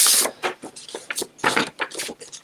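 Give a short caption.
A folded sheet of thick paper being opened and unfolded by hand.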